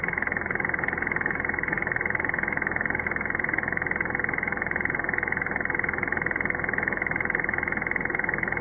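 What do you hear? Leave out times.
Power drill running steadily, spinning a number-wheel counter clamped in its chuck.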